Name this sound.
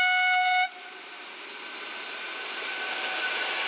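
diesel train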